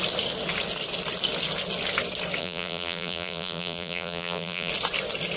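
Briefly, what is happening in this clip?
Whole tilapia shallow-frying in hot oil.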